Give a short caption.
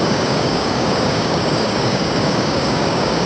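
Fast-flowing stream water rushing steadily.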